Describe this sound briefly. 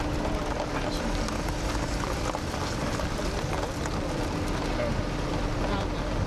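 A car driving along a road, heard as heavy wind and road noise with a steady low hum.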